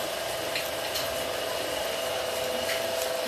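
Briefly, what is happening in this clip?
Electric stone mill grinding almonds into amlou paste: a steady motor hum with a constant whine and a few scattered clicks.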